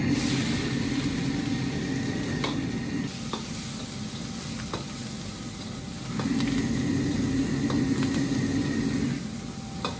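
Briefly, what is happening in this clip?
Stir-frying in a wok over a gas wok burner: food sizzling and a metal ladle scraping and knocking against the wok, over the steady noise of the burner flame.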